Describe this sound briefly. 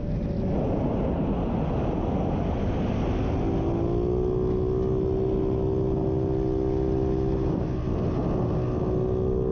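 Yamaha Mio Soulty scooter's single-cylinder four-stroke engine running at a steady cruise, with heavy wind rumble on the microphone.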